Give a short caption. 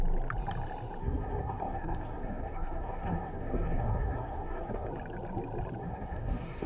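Scuba regulator breathing heard underwater through a GoPro's waterproof housing.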